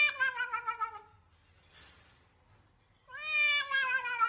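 A cat yowling twice: two long, drawn-out meows that slide down in pitch, each about two seconds long, with a pause between. The cat is protesting at being held for a bath.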